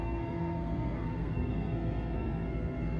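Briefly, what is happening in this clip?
Loud, steady helicopter cabin noise heard from inside a multi-seat transport helicopter: a deep rotor and engine drone with several steady turbine whines above it, as the helicopter lifts off from its pad and climbs away.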